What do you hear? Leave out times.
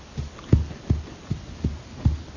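Hand patting a sleepy border collie in a slow, steady rhythm.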